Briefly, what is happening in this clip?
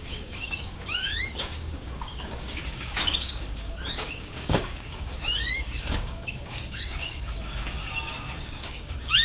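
Red canary chirping: repeated short rising notes in small bursts of a few at a time, with occasional sharp clicks over a low steady hum.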